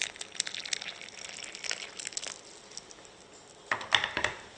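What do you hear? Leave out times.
Porcelain teaware clinking as small cups and a gaiwan lid are set down and handled.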